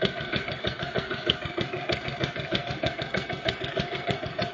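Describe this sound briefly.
An engine runs steadily throughout with an even, rapid pulsing beat.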